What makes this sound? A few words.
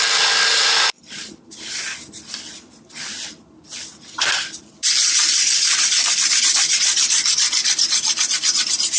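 metal rubbing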